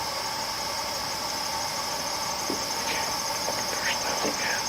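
Night chorus of crickets, a steady high pulsing trill, with a few faint short sounds of unclear source in the second half.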